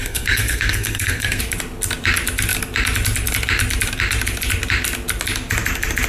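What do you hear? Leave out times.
Continuous fast typing on a Cornetto 60 mechanical keyboard with Milkstotle 65 g switches, an FR4 plate in a pin-mount sandwich and GMK Toxic keycaps: a dense run of key clacks.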